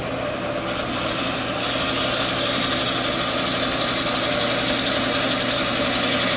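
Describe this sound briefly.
Small tabletop coral band saw running with a steady motor hum, its blade cutting through Duncan coral skeleton in repeated passes.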